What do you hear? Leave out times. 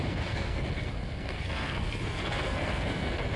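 Wind buffeting the microphone with the continuous hiss and scrape of a ski bike's skis running over groomed snow at speed.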